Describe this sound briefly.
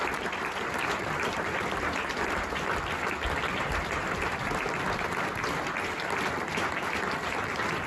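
A theatre audience applauding steadily, a dense continuous clapping that holds an even level throughout.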